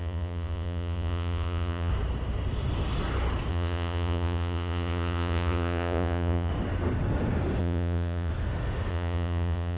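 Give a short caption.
Honda Activa 125 scooter riding along in traffic: its single-cylinder engine running, with steady road and wind noise and a deep rumble throughout.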